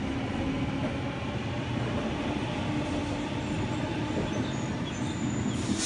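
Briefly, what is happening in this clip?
Sydney Trains double-deck electric train moving along the platform.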